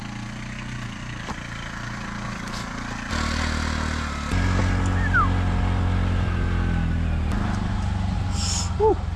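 Tuk tuk's small engine running at low speed on a rough dirt track, at first heard from a little way behind, then loud and close from inside the cab after a jump about two and a half to four and a half seconds in.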